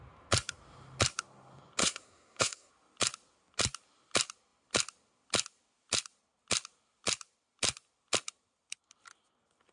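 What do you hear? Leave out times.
A string of single shots from an Armorer Works VX0200 gas-blowback airsoft pistol, a Glock 18C copy, each a sharp crack.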